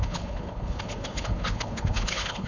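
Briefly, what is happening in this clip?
Small resin diamond-painting drills pouring and rattling into a plastic sorting tray, a dense patter of tiny clicks that comes in two spells as the drills are tipped in and the tray is shaken, over a steady low rumble.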